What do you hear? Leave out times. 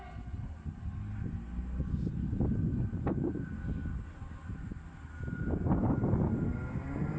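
A lone diesel locomotive running light through a station.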